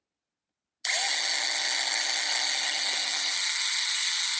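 Electric drill starting suddenly about half a second in and running steadily, boring a hole through a painted wooden car card box.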